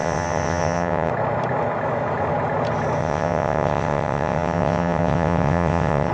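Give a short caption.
Steady, unvarying engine drone of heavy machinery.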